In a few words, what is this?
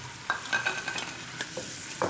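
frying onions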